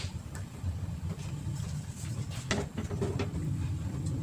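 A few light knocks from a nonstick frying pan being handled on the stovetop, over a low steady hum.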